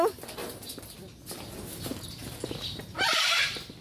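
A blue-and-yellow macaw giving one short, harsh squawk about three seconds in.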